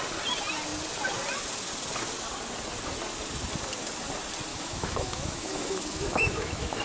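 Footsteps knocking on the wooden planks of a suspension bridge, a few sharp knocks about a second apart in the second half, the loudest near the end, over a steady high hiss with scattered faint chirps and voices.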